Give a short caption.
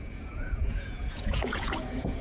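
Small wooden canoe being paddled: water swishing with the strokes and a few sharp knocks.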